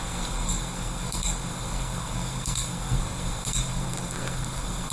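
Computer mouse clicking about five times, several of them in quick pairs, over a faint steady low hum.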